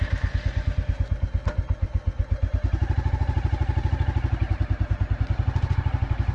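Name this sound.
motorcycle engine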